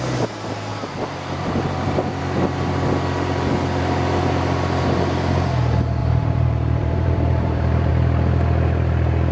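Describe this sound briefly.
Fishing boat's engine running steadily under way, a loud low drone.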